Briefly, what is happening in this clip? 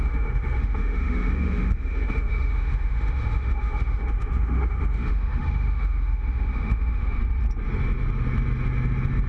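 Cobra roadster's engine pulling along at road speed, its note rising several times under acceleration and dropping back between, with wind rushing over the open cockpit.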